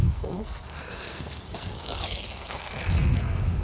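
Wind buffeting the microphone, with a faint crinkling of clear plastic wrapping as it is pulled off a new golf wedge's head.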